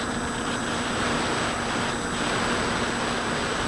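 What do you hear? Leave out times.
Onboard sound of a Bixler 2 model plane in cruise: the Turnigy D2826-10 1400kv brushless motor and 8x5 propeller giving a steady hum at constant throttle, under heavy wind rush on the onboard camera's microphone.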